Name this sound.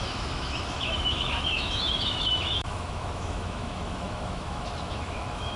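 birds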